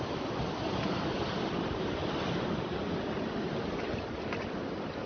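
Sea surf washing over rocks, a steady rushing noise, with wind buffeting the microphone.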